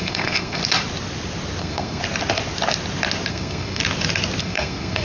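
Hands handling cardboard tubes and sticky tape: light, irregular clicks and taps, a few a second, with a sharper tap about a second in.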